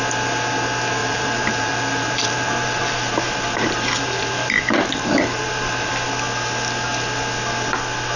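Close-up eating sounds: a person chewing a mouthful of food with wet, squishy mouth noises, with a few louder clicks and smacks a little past halfway, over a steady low hum.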